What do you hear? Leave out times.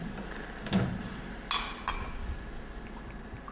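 A cut-glass crystal decanter and a tumbler handled to pour a drink of liquor.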